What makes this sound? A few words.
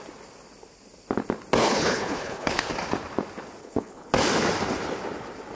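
fireworks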